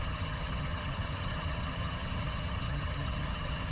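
Steady background noise in a pause between sentences: a low hum or rumble with a faint hiss, with no distinct events.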